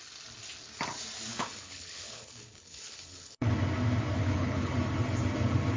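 Vegetables cooking in water in a pan, quiet at first with two light clinks. After an abrupt cut about three and a half seconds in, the water bubbles loudly at a boil while a wooden spatula stirs it.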